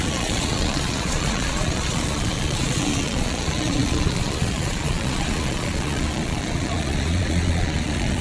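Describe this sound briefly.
City street traffic: cars and other vehicles passing over a steady hiss.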